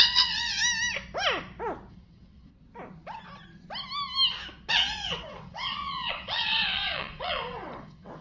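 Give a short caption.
Young puppy whimpering and crying.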